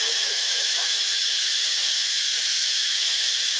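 Steady, even high hiss with no rhythm and no change in level. Faint short calls or voices sit low beneath it.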